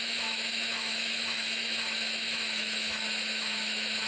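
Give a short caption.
Drill/driver in low gear spinning a valve against its seat in a BMW M50 aluminium cylinder head to lap the two together.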